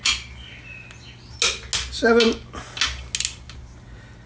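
Sharp metallic clicks and knocks of a torque wrench ratchet and socket on the main bearing cap bolts of a 2.4 TDCi diesel block as they are tightened to 80 Nm, with a double click a little after three seconds in and a short pitched sound about two seconds in.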